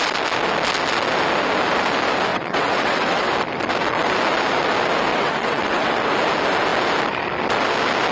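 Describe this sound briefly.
Wind noise rushing over the microphone of a dash camera on a moving motorcycle, a steady loud hiss with a few brief dips.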